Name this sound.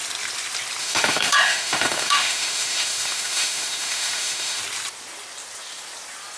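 spoon and pot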